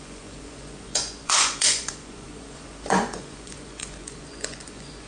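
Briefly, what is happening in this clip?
Eggshell cracking as eggs are broken open and separated over a glass mixing bowl.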